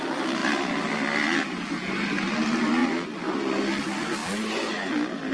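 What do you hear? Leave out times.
Several motocross bikes racing, their engines revving up and down in pitch.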